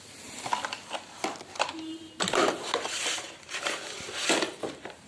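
Hard plastic toys being handled and knocking together: a run of light clicks and knocks with rustling, the sharpest click about two and a half seconds in.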